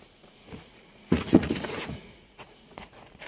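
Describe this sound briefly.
Cardboard boxes and packing foam being handled.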